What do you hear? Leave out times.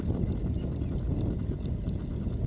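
Steady rumble of wind buffeting the microphone, mixed with tyre and road noise from a bicycle riding along a paved trail.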